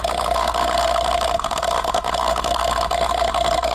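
A loud, steady buzzing drone like an idling motor, with fast, irregular clicking running through it.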